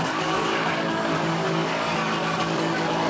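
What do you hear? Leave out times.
Lowered single-cab pickup truck doing donuts, its engine held at high revs while the rear tyres spin and squeal on the asphalt. The sound is loud and steady throughout.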